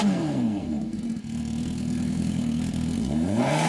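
Kawasaki H2R's supercharged inline-four being revved while stationary. It drops from a rev back to a steady idle, idles for about two seconds, then is revved again near the end, its pitch climbing.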